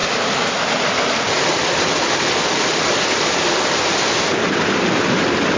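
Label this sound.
stream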